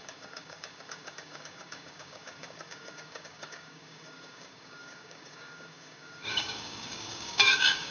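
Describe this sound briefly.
Vegetable slices shallow-frying in oil in a cast-iron pan, a steady sizzle with many small crackles.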